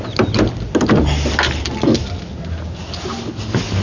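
Minivan door being opened and someone climbing in: scattered clicks, knocks and rustling of clothing against the door and seat.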